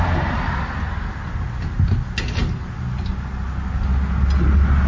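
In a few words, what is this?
engine rumble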